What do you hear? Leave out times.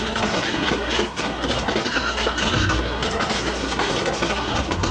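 A moving train heard from aboard: a loud, dense, continuous clatter and rattle of wheels and coupling gear on the track.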